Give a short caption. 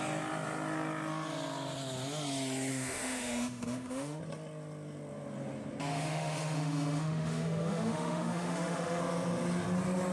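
Several dirt-track saloon race cars running hard, engines revving up and easing off with rising and falling pitch as the cars lap and pass close by.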